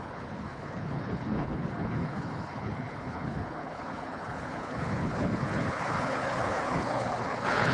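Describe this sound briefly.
Jet engine noise from a Boeing 787 Dreamliner with GE engines passing low overhead on final approach.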